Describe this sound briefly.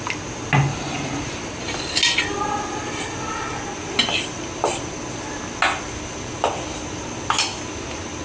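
Silicone spatula clicking and tapping against a non-stick frying pan while a milk and cornflour cream is stirred over low heat: scattered single clicks.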